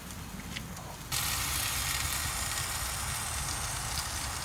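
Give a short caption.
Steady hissing from a wood fire burning in an offset smoker.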